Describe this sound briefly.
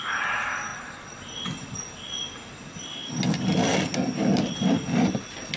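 Stainless-steel Victorinox SwissTool multi-tools being handled and shifted on a desk.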